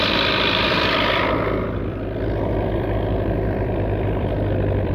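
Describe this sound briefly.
Belarus tractor's diesel engine running steadily under load as it drives a wheat thresher.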